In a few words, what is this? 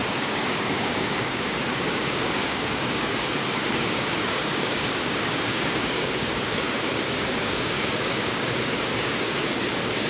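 rushing water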